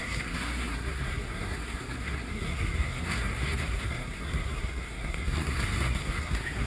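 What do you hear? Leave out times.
Wind buffeting the microphone and water rushing and splashing along the hull of a sailboat heeled over under sail in choppy water, a steady noise with stronger gusty stretches.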